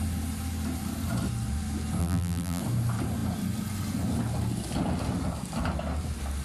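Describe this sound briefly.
Caterpillar wheel loader's diesel engine running under working load.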